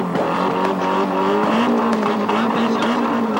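Ford Escort rally car engines held at high revs on the start line, the pitch wavering with small blips, with occasional crackles.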